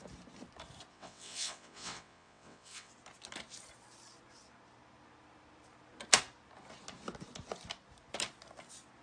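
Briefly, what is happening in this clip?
Cardstock being scored on a paper trimmer: the scoring carriage slides along the rail and the card is pressed and shifted on the board.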